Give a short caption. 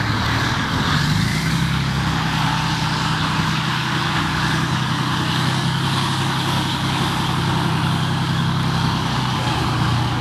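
Engine of a tracked armored vehicle-launched scissor bridge on a tank chassis, running as it maneuvers.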